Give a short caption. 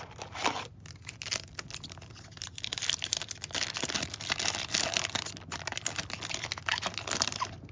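Foil trading-card pack being torn open, its wrapper crinkling and crackling.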